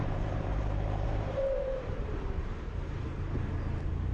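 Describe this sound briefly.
Exhaust of a 2006 Ford Focus Mk2 estate fitted with a custom straight-piped duplex exhaust, catalytic converter still in place, heard while driving.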